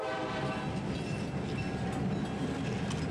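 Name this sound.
train horn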